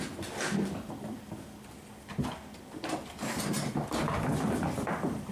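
Bengal kittens at play: paws pattering and scrabbling, with irregular light knocks and thumps. It grows busier in the second half.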